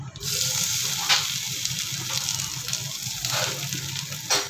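Oiled banana-leaf parcels of fish sizzling as they are set into a hot frying pan one after another; the sizzle starts abruptly about half a second in and holds, with a few taps as parcels are laid down.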